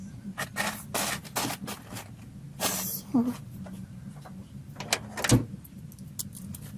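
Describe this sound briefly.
Sparse light clicks and knocks of hand work in a truck's engine bay.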